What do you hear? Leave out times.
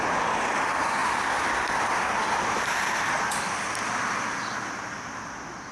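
A road vehicle passing close by.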